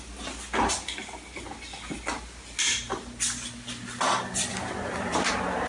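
A few sharp knocks and clicks, spaced a second or so apart and loudest about four seconds in, over a low steady hum that grows fuller after that.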